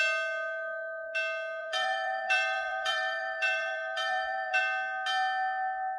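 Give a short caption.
Church bells ringing the vodosvyatny perezvon, the Orthodox peal for the blessing of water: single strokes on the bells in turn, each leaving a long ringing hum under the next.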